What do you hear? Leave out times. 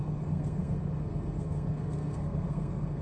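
An engine running steadily with an even hum, overlaid by scattered sharp metallic clinks of a wrench working the scraper bar adjustment on a disc harrow.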